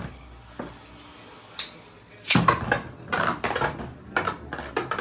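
Beyblade Burst spinning tops battling in a plastic stadium. After a few light clicks, a second top is launched in about two and a half seconds in, followed by a rapid run of clattering knocks as the tops strike each other and the stadium walls.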